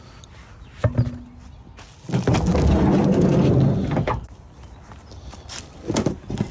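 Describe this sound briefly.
A van's sliding side door being handled: a short rush and a click.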